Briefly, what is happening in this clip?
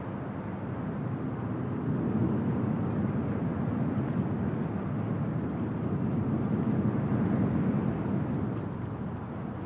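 Wind blowing across an exposed hillside and over the phone's microphone.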